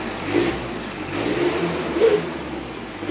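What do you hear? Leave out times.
Mitsubishi L300 pickup engine revved in about five quick blips, each with a hissing rush from the newly fitted Canter-style flexible exhaust pipe, the 'ngir-ngir' sound meant to imitate a Canter truck's turbo whine.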